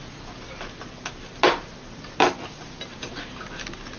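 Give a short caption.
Forks clinking against plates during a meal: a handful of sharp clicks.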